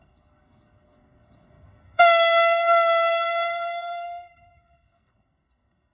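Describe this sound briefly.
A train's steady running rumble slowly grows louder.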